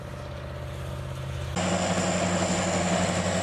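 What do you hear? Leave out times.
Heavy tractor engines working under load.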